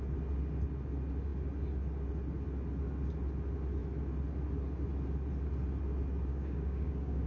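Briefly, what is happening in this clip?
Airbus A321 cabin noise during descent: a steady low rumble of airflow and the engines, heard inside the cabin from a window seat beside the wing and engine.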